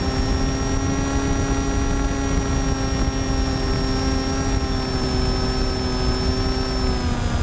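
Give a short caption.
FPV quadcopter's electric motors and propellers whining steadily in flight.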